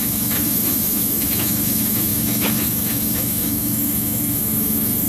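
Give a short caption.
Gas torch flame hissing steadily on a metal scabbard tip, with a brass wire brush scratching over the hot metal in short strokes.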